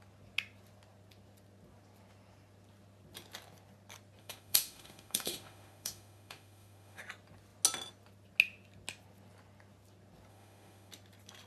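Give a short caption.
Irregular clicks and light clatter of small plastic Lego pieces being handled and pressed together, with wheel parts being fitted onto a toy car chassis.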